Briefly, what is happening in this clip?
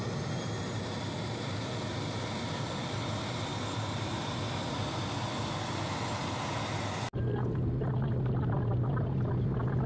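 ATR 72-500 turboprop engine running on the ground, a loud steady noise with a faint whine slowly rising in pitch.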